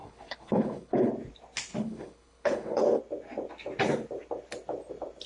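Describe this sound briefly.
Irregular knocks and thunks from a metal rice-cooker pot and serving spoon being handled, with rice being scooped from the pot.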